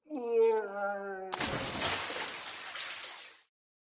Sound effects > Other
Troll Splashing into the water
Nooooo then splash for classic Billy Goats Gruff Nursery Rhyme - Recorded on Blue Snowball Mic. Edited in Garage Band
fall, water, splash